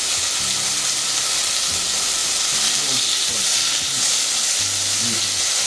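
Bite-sized chicken thigh pieces sizzling in hot oil in a stainless steel pot as they are stir-fried with long cooking chopsticks: a steady frying hiss.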